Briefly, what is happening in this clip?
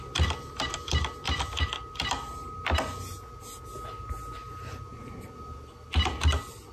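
Typing on a Wyse computer-terminal keyboard: three short bursts of key clacks, each ending in a single louder keystroke.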